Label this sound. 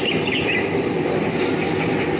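ambient noise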